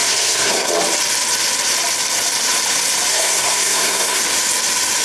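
Kitchen tap running steadily, filling the empty crushed-tomato can with water to rinse it out.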